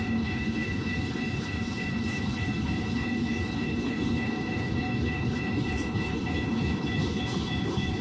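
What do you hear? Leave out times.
Freight cars of a mixed freight train rolling past at a grade crossing, steel wheels clacking and rumbling on the rails.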